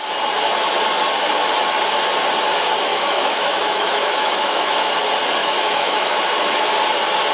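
Handheld hair dryer blowing steadily while long, wet hair is blow-dried. It comes in quickly about a third of half a second in, after silence.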